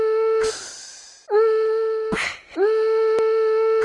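A voice humming one steady note three times. Each note scoops up into pitch, is held for about a second and is broken off by a short breathy hiss.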